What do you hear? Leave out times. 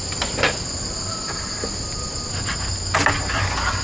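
A steady high-pitched drone of insects.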